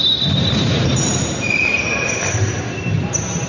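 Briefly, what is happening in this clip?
Basketball game noise on a wooden gym floor: sneakers squeaking several times in short high chirps over repeated thuds of the ball bouncing.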